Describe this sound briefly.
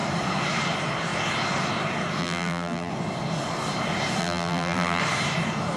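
Cessna Citation CJ4's twin Williams FJ44 turbofan engines running at taxi power as the jet rolls slowly. It is a steady jet hiss with a high-pitched whine that swells and eases a little.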